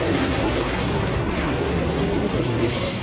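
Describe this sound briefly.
Mixed freight train of boxcars, tank cars and hopper cars rolling past, a steady loud rumble of steel wheels on the rails.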